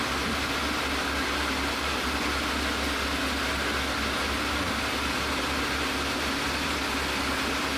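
Aquarium equipment running: a steady low hum under an even hiss, unchanging throughout.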